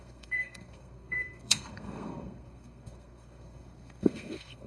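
Panasonic microwave's timer beeping to signal that the time is up: two short high beeps less than a second apart, then a sharp click. A couple of light knocks come near the end.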